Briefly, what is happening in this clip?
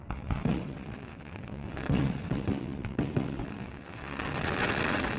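Aerial firework shells bursting in a display: a series of sharp bangs, about seven, irregularly spaced.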